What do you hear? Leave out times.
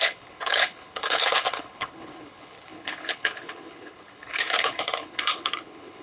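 Small plastic ball rolling and clattering against the LEGO bricks of a hand-tilted marble maze, in short bursts of sharp clicks separated by quiet pauses as it stops and starts.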